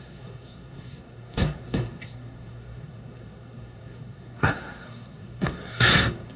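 Small handling noises from fingers working talc onto a fountain pen's ink sac: a pair of light taps, two more a few seconds later, then a short brushing rub near the end.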